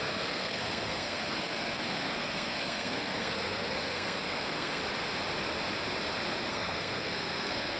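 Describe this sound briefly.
Waterfall pouring down stepped rock ledges in several drops: a steady, unchanging rush of falling water.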